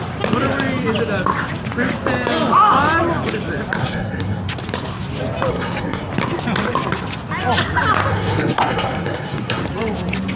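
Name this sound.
pickleball paddle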